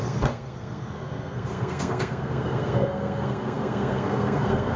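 An E7 Shinkansen's sliding passenger door opening at a station: a sharp click about half a second in, a few short sharp sounds around two seconds, then the platform's noise growing louder as the door opens, with a thin steady high tone.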